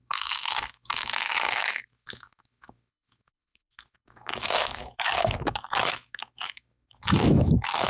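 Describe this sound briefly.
Crisp crust of a baked bialy crackling faintly as it is pulled apart by hand.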